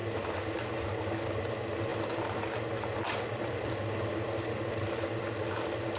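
Steady low mechanical hum with a single sharp click about three seconds in.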